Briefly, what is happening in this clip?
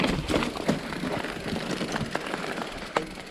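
Mountain bike riding fast down a rough trail: tyres crunching over the ground and the bike rattling and clacking, with wind rumbling on the microphone.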